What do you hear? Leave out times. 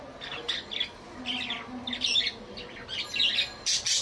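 Several budgerigars chirping and chattering: a continual stream of short, high calls.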